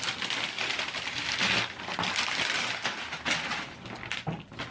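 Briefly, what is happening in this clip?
Self-adhesive foil being peeled and pressed onto a countertop: crackling, rustling plastic film with small clicks, in two long stretches with a quieter spell between.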